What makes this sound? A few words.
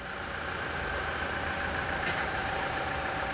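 machine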